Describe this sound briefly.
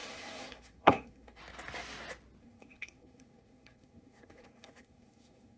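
Craft handling sounds at a work table: a short ringing clink.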